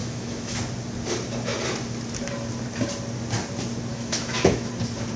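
Restaurant room tone: a steady low hum with scattered faint clinks and knocks, and one sharp knock about four and a half seconds in, the loudest sound.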